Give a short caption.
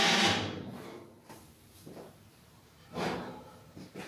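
Kitchen handling sounds as a freshly baked cake in a metal tube pan is taken out of the oven.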